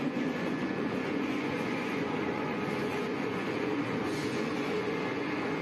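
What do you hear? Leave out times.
Wire cage-making machine running, a steady mechanical noise with several faint, slightly wavering tones throughout.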